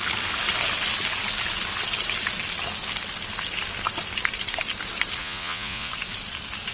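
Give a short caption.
Liver pieces deep-frying in hot oil in a cast-iron kazan: a steady sizzle full of fine crackles and spatters.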